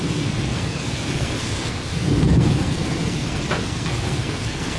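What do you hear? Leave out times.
A steady, even hiss with three low rumbles that swell up and fade.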